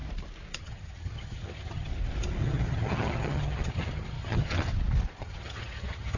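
Giant mountain bike descending a muddy dirt trail: tyres rolling and skidding over dirt and dry leaves, with scattered sharp clicks and knocks from the chain and frame over bumps, and a louder rumble about four and a half seconds in.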